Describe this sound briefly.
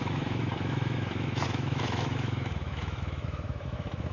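Small motorcycle engine running at low speed, with scattered clicks and knocks as the tyres roll over a rough gravel lane.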